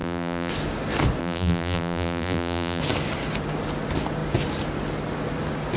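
Hands pressing a ball of yeast doughnut dough flat on a bamboo cutting board and folding its edges together: soft taps and rustles of dough and fingers on the wood, the loudest a dull thump about a second in.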